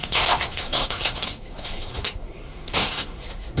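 Wrapper of a pack of trading cards crinkling and tearing as it is opened by hand: a run of crackles in the first second and a half, quieter handling, then another burst of crackling about three seconds in.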